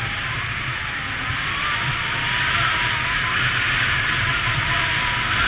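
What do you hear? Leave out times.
Skis sliding over packed snow with wind rushing over the microphone, the hiss growing steadily louder as speed builds.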